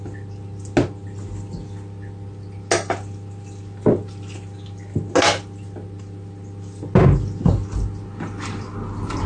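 Metal tongs and a fork clicking and scraping against a wok and a plastic tub while stir-fried vegetables are scraped out and tossed with rice noodles: scattered sharp clinks, the loudest about three-quarters through, over a steady low hum.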